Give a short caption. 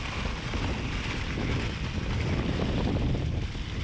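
Wind buffeting the action-camera microphone as a mountain bike rolls downhill, a steady loud rumble with the tyres running over wet leaves.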